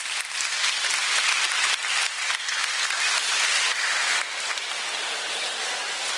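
Audience applauding in a reverberant church, the clapping thinning and dropping in level about four seconds in.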